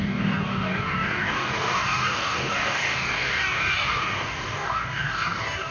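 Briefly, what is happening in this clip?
Motorcycle and bus traffic crawling through a flooded street in a jam.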